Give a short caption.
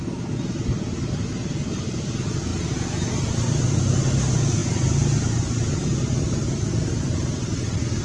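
A steady low rumble of outdoor background noise, with no single clear event standing out.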